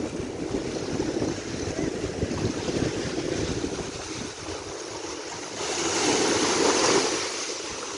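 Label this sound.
sea waves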